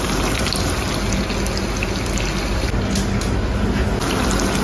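Masala-coated fish pieces frying in hot oil in a kadai: a steady sizzle with scattered small crackles.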